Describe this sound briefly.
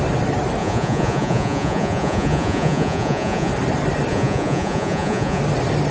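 Steady machinery noise of a running board-coating production line: conveyor rollers, belts and drive motors running, with a low, constant hum underneath.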